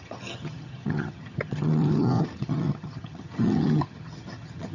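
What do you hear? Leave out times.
Dogs growling in play, a terrier and a larger dog wrestling, in four or five short rumbling bouts with quiet gaps.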